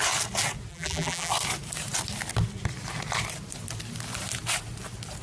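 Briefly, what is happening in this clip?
Foam-bead slime (floam) being squeezed and pressed with fingers, crackling and crunching in many short, irregular bursts.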